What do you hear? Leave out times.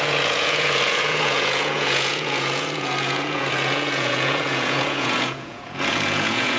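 Truck-trial prototype's diesel engine running hard at high revs under load as it climbs a steep slope, its pitch wavering slightly.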